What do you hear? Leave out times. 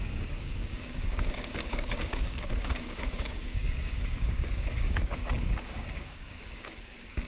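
YT Jeffsy carbon mountain bike descending dry, rocky dirt singletrack: tyres rumbling over dirt and stones and the bike rattling and clicking over the bumps, with wind buffeting the microphone.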